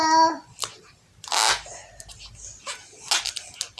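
A toddler's sung note ends just after the start. About one and a half seconds in comes a short, loud puff of noise, with a few light clicks and rubbing around it, as she mouths and handles a small rubber balloon.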